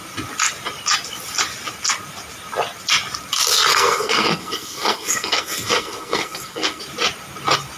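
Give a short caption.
Close-up chewing and crunching of omelette and raw vegetables such as cucumber.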